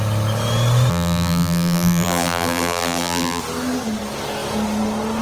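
Diesel drag-race pickup launching off the line: the engine revs up, with a high whine rising alongside for about two seconds, then a burst of noise as it leaves, and it carries on pulling hard down the track.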